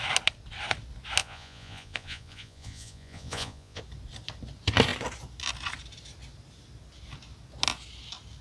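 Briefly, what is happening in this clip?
Paper and stationery handled on a desk during diary decorating: scattered taps, rustles and short scrapes.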